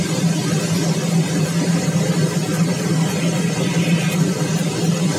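Steady rush of air around the cockpit of a Blanik L-13 glider in flight, over a constant low hum.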